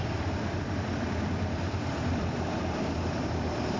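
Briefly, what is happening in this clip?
Heavy Scania truck's diesel engine pulling a lowboy trailer loaded with a crawler crane, a low drone that grows louder as it approaches, mixed with passing motorbike and car traffic.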